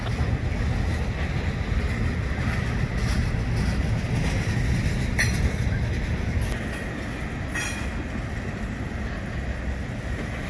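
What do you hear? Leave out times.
Loaded freight hopper cars full of trap rock rolling past on the rails: a steady heavy rumble of wheels on track, with a few sharp clacks as wheels cross rail joints.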